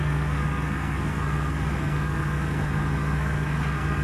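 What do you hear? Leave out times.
Loud steady drone of ship-painting machinery.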